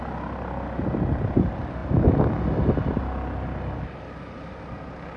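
Air ambulance helicopter running on the ground, a steady engine and rotor hum. It carries loud gusty buffeting through the middle, and its low drone drops away about four seconds in.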